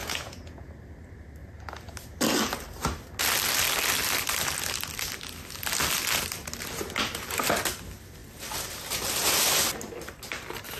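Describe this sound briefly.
Plastic food packaging crinkling in irregular bursts with short pauses, as film-wrapped meat packs, bags of mince and a plastic strawberry punnet are handled.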